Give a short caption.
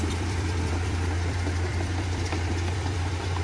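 Diesel engine of heavy earthmoving machinery running with a deep, steady drone. It eases off and picks back up a few times.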